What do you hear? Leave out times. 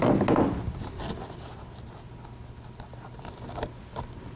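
Hands handling and pressing a carpet-like truck bed liner panel and its adhesive hook-and-loop strips into place: rustling, scuffing and small clicks.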